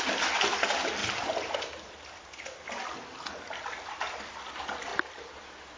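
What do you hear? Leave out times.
Dogs wading through shallow water, their legs splashing.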